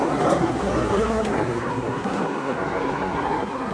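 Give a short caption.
Jeep pickup truck's engine running hard as it does donuts on loose dirt, with a steady rushing noise from the tyres and dirt that slowly fades.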